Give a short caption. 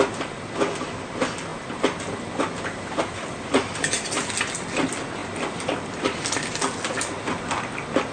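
Close-up eating sounds of chashu pork and salad leaves being chewed.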